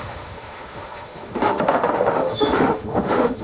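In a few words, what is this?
rocks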